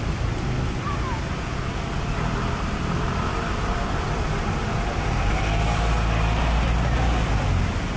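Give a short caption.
Road traffic on a city street: cars passing.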